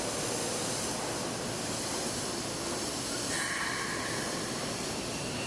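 Keikyu electric train standing at the platform before departure: a steady hiss and hum of its running equipment, with a steady high tone coming in about three and a half seconds in.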